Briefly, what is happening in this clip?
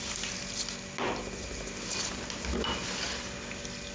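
Small clicks and taps of cosmetics being handled on a magazine.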